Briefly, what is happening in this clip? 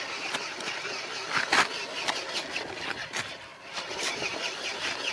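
Radio-controlled model dump truck working: its small motor and gearing whirr steadily.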